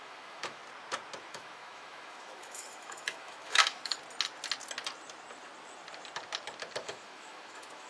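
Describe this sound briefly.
Keys jangling and clicking at a car's door lock as someone fumbles to unlock the driver's door.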